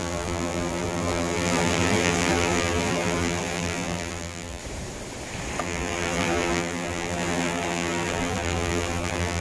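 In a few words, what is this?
ocean waves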